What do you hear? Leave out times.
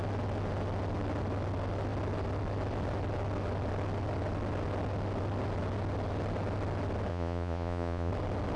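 Tecnam P92 Echo Super light aircraft's Rotax 912 four-cylinder engine and propeller running steadily in flight, a loud, even drone with a strong low hum that does not change.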